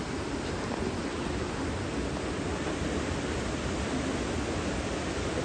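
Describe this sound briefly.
Steady rushing of a waterfall.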